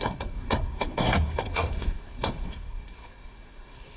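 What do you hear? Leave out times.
Metal wheel spacer being slid over a rear hub's wheel studs and seated against the brake drum.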